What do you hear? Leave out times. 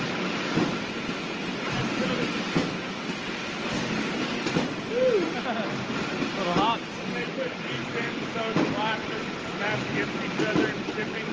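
Brewery bottling-line machinery running.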